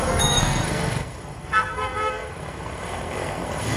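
Background street noise with a vehicle horn sounding briefly and faintly, about two seconds in.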